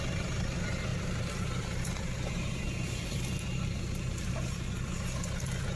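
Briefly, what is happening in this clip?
Nissan Patrol GR Y61 4x4's engine idling steadily while the truck sits stuck in mud.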